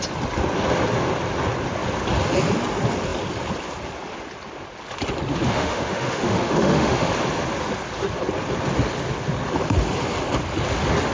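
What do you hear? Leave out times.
Water sloshing and splashing as a herd of African elephants bathes and wrestles in a muddy dam, the sound swelling and fading unevenly.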